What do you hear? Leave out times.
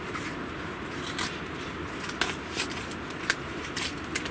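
A knife shaving thin curls off a wooden stick.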